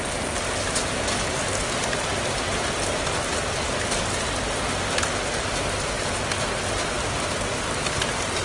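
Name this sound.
rain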